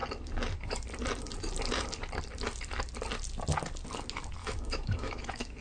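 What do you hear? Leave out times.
Close-miked eating sounds: chewing and crunching of chicken fried rice and kimchi, with many short, irregular crunches and clicks.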